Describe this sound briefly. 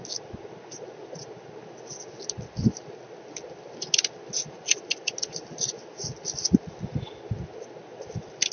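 Small scissors snipping as they trim the leaf on a handmade burlap flower.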